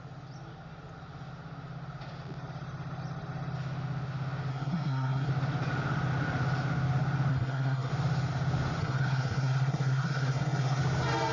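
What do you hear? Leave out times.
EMD WDP-4D diesel locomotive running at speed with a steady low drone that grows louder as it approaches.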